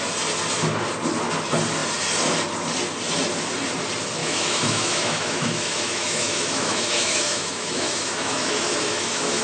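Steady hiss with soft rubbing strokes of a metal comb drawn through a dog's long, thick fur, a few sharper strokes in the first three seconds.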